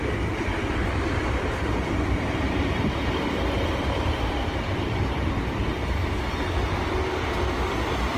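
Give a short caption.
Class 150 Sprinter diesel multiple unit running into the platform.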